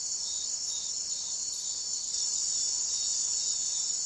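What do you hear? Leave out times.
Steady, high-pitched chirring of insects.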